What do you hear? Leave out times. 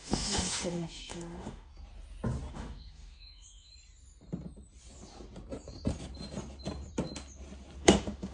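Cardboard boxes and their plastic wrapping being handled and pulled open, with dense crinkling, scraping and knocks.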